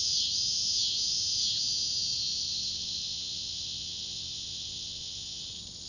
Queeny Park, Town and Country, Missouri, USA - Dogwood Trail Pond
Recording in woods near pond in the evening
Missouri, United States, 19 August 2022